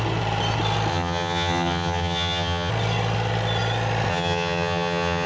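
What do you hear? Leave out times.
Fiat 480 tractor's three-cylinder diesel engine running under heavy load as it pulls an overloaded sugarcane trolley.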